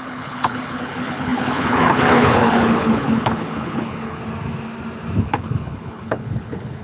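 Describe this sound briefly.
A large chopper knife hacking raw chicken on a wooden tree-stump block, with irregular sharp chops throughout.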